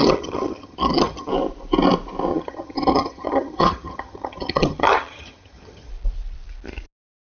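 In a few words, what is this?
scissors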